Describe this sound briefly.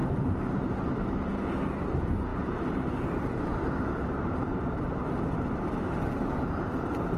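Steady road and engine noise inside the cabin of a car driving on a highway.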